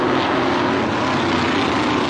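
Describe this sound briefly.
Several dirt-track modified race cars racing around the oval, their engines a loud, continuous blended drone whose pitch wavers as the cars go through the turns and down the straights.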